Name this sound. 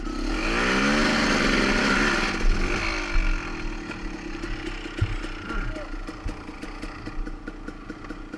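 dirt bike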